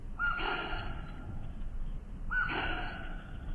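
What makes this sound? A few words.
bird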